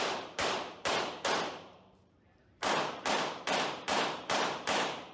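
Pistol shots fired in two rapid strings, five then six, about two shots a second, with a pause of about a second between them. Each shot echoes in a large indoor range hall.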